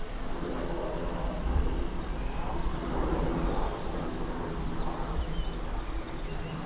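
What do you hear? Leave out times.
Class 121 'Bubble Car' first-generation diesel railcar running close by.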